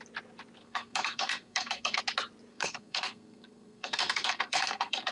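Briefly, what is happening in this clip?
Typing on a computer keyboard.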